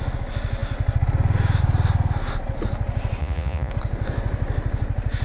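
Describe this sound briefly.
Yamaha MT-15 motorcycle's single-cylinder engine running at low revs while the bike is ridden slowly over a rough stone-and-dirt track, the engine note swelling a few times with the throttle.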